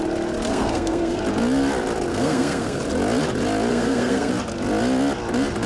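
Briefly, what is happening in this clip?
Dirt bike engine running hard, its pitch rising and falling constantly as the throttle is worked on and off.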